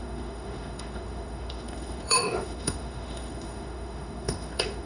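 A metal fork clinks sharply once against a dish, with a short ringing tone, followed by a few lighter clicks of cutlery near the end.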